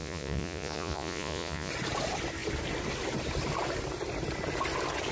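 Small waves lapping and washing over a pebble beach, with wind rumbling on the microphone.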